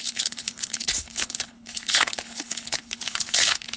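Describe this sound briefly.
The wrapper of a 2020 Topps Update baseball card pack crinkling and tearing as it is ripped open by hand, in an irregular run of crackles and rips.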